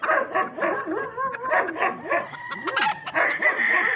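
Several animals calling over one another in short yelps that rise and fall in pitch, with one longer held call about three and a half seconds in.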